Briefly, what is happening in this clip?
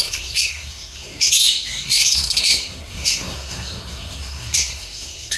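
Fischer's lovebird chirping.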